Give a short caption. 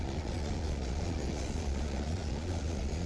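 Union Pacific freight train's locomotive air horn sounding for a grade crossing.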